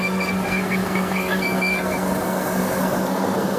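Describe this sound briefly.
Caterpillar D6T crawler bulldozer's diesel engine running steadily, a constant loud hum under a broad mechanical rumble.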